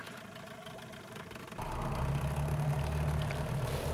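Yamaha 15 hp outboard motor running against a 3D-printed polycarbonate propeller in a water test tank, with water churning. The engine gets louder and deeper about two seconds in as it is throttled up.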